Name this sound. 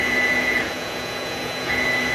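whine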